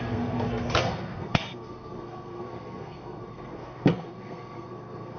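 Handling noise as a camera is moved and set down: a few sharp knocks and clunks, the clearest about one, one and a half and four seconds in, over a low steady hum.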